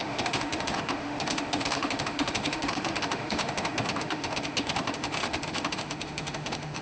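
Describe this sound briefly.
Fast typing on a computer keyboard.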